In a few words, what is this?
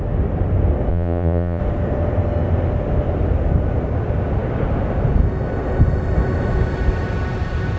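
volcano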